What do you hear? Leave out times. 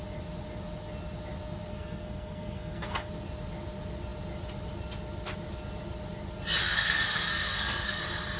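Passenger train rolling slowly on the rails.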